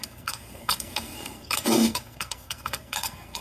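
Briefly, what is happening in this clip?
Screwdriver backing a small screw out of a projector lamp's plastic and metal bracket: a run of irregular small clicks and ticks.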